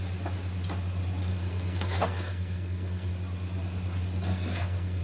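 Spatula stirring and scraping chicken and spices in a nonstick pot while the masala fries, with a few short scrapes and clicks. Under it runs a steady low hum.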